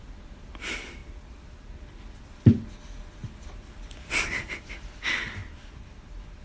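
A cat climbing out of a wall-mounted pod bed onto a wooden wall shelf: one dull thump about two and a half seconds in, then a few short breathy, rustling noises as it squeezes out.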